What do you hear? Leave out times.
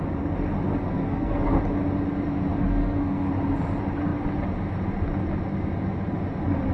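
Cat 349L hydraulic excavator running steadily under load while digging a trench, heard from inside the cab.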